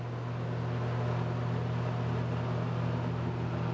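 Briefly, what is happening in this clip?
Galaxy box fan running: a steady low electric-motor hum under the rush of air from its blades.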